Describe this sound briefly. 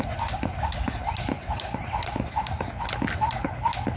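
Jump rope cord slapping the asphalt on every turn.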